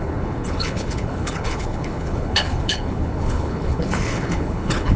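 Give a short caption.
A kitchen knife cutting raw potato into chunks over a bowl: a scatter of short, sharp clicks and snicks as the blade goes through and pieces drop, over a steady low background rumble.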